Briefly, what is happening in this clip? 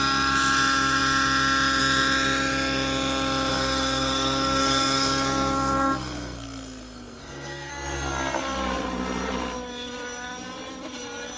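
GAUI NX7 radio-controlled helicopter's engine and rotor running at a steady pitch.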